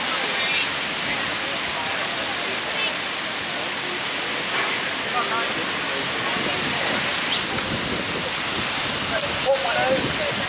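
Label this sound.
ambient noise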